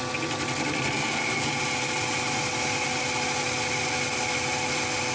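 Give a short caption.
Chinese mini lathe running steadily at about 690 RPM with a constant motor and gear hum.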